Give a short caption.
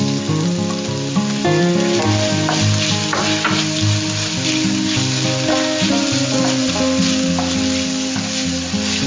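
Minced-beef filling sizzling in a frying pan, stirred with a wooden spoon.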